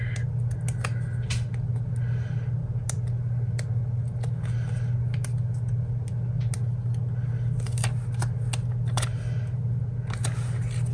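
Handling of clear plastic stickers and small craft scissors: a few brief soft rustles and scattered light clicks and ticks, over a steady low hum.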